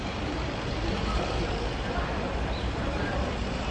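Steady outdoor background noise with a low rumble, and faint distant voices of players on the pitch.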